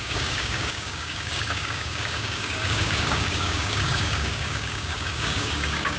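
Coated chicken pieces deep-frying in hot oil in a wok: a steady, dense crackling sizzle.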